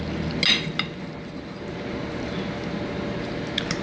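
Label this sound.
fork on plate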